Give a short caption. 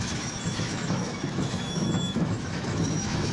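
Potatoes rattling and tumbling over a hexagonal-mesh potato conveyor as a motor-driven chain unloads the wagon: a steady clatter of many small knocks, with a faint high squeal from the machinery now and then.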